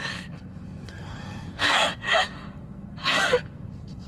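A distressed woman gasping and sobbing: a few sharp, breathy gasps, two of them close together about two seconds in, some breaking into a brief whimper of voice.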